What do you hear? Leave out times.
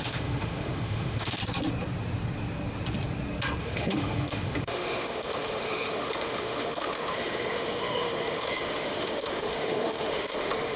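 Ratchet head of a torque wrench ticking in short quick runs as sprocket bolts are tightened, with scattered single metal clicks and taps.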